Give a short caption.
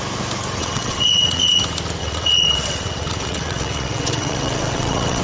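Motorbike engine running steadily while riding, with wind and road noise.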